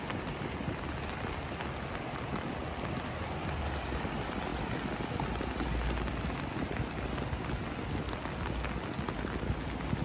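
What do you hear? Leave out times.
Steady rain falling and pattering on surfaces, with single drops ticking now and then and a low rumble that comes and goes.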